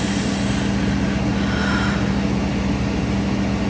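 Steady low hum and rumble with faint hiss, unchanging throughout: background room noise.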